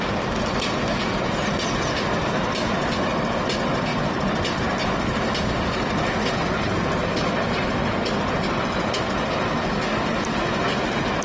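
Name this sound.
train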